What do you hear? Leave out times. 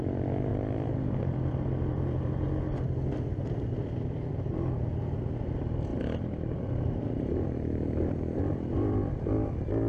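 Very loud tuned two-stroke scooter engine, a Peugeot Speedfight, under way.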